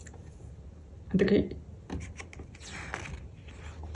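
A page of a hardcover photo book being turned by hand: soft paper rubbing and sliding with a few light ticks, starting about halfway through. A brief voice sound comes just before it.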